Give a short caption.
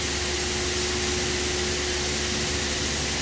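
WashTec SoftCare2 Pro rollover car wash running: a steady hiss of water spray over the car.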